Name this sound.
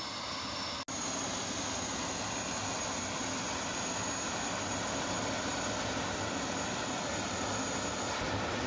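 jet engine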